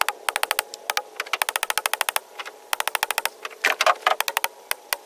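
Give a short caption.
A hammer striking the top of a metal electric-fence ground rod to drive it into the ground, heard as quick clusters of sharp, evenly spaced ticks with short gaps between them.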